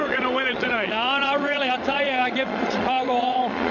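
Speech only: a man talking into an interview microphone.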